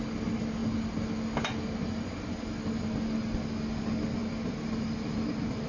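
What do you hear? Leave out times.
Drilling rig machinery running steadily on the drill floor during tripping, with a constant hum and a few sharp metal clanks.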